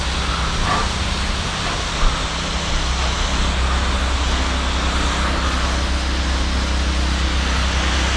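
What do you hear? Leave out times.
Pressure washer running steadily while its wand sprays a rinse stream, a low machine hum under an even hiss of water spray.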